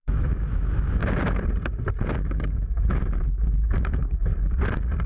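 Side-by-side UTV being driven: heavy wind buffeting and vehicle rumble on the onboard camera microphone, with repeated sharp knocks and rattles from the cab, starting suddenly about a third of half a second in.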